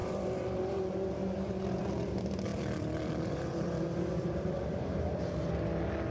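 Several Chevette dirt-track race cars running together at speed, their four-cylinder engines making overlapping engine notes that rise and fall slightly in pitch.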